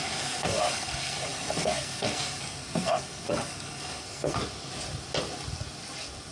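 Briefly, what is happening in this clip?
Turkey pieces with onion and tomato sizzling steadily in a nonstick frying pan.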